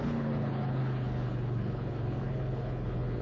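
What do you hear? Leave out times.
Pro Truck race truck's engine at racing speed, heard from inside the cockpit.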